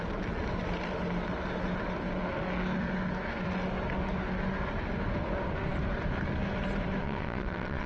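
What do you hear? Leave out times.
Steady wind rush on an action camera's microphone and road rumble from moving along a road.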